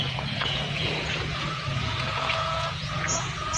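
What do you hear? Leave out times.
Birds chirping in the background.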